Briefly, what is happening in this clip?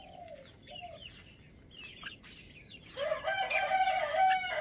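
Caged red-whiskered bulbul calling in short, loud phrases, four of them spread through the stretch, over steady faint chirping of other birds.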